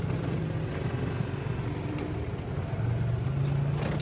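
UTV side-by-side engine running while driving over a dirt track, heard from inside the cab. The engine pitch dips after about a second and rises again near the end, with a few knocks from the bumpy ride near the end.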